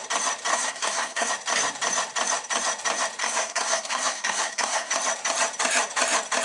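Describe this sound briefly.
Vintage metal-working lathe turning a wooden bowl blank, the tool-post cutter scraping wood away in a fast, even rhythm.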